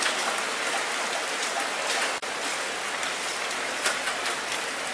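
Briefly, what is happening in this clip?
Steady rain falling on a water surface: a dense, even patter with sharper single drop hits scattered through it.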